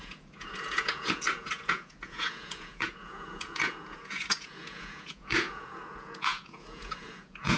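Irregular light clicks and taps of small hard objects being handled, with a few sharper knocks about five and a half, six and a half and seven and a half seconds in.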